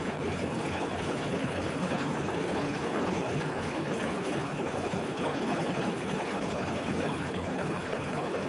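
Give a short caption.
Large lathe turning an Inconel 625 bar while a trepanning tool cuts the deep 89 mm bore: a loud, steady grinding noise of metal cutting under load.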